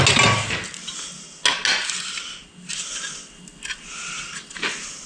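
Small metal headlight-assembly parts clinking and clicking as they are handled. There is a sharp click a little under two seconds in, a second one just after it, and a softer one near the end.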